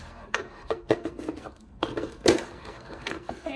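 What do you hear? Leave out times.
A Nerf Retaliator toy blaster's plastic parts and its cardboard packaging tray being handled and pulled apart, with scissors cutting at the cardboard: irregular rustling, plastic clicks and knocks throughout.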